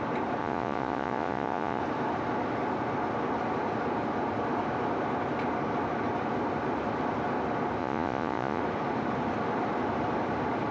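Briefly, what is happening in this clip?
British Rail Class 47 diesel locomotive's Sulzer twin-bank 12-cylinder engine running steadily at low power, an even engine note with no rise or fall.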